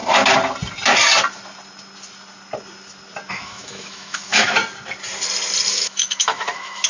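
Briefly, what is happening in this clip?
Scattered knocks and clinks of metal tools and fittings being handled.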